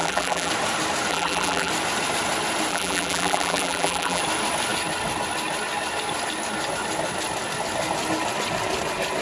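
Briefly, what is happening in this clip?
32-carrier cord braiding machine running, its carriers circling and interlacing the yarns with a steady mechanical rattle.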